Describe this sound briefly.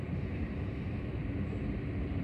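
Long metro-station escalator running steadily, with a low mechanical rumble and a steady hum.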